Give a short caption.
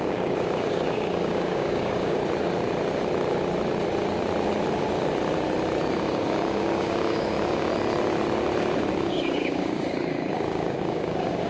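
Go-kart engine running under the driver, its pitch rising and falling with throttle through the corners of a concrete track. A few short high squeals and one sharp click come through over it.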